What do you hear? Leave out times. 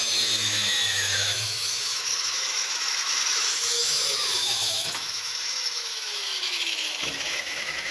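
A few knocks.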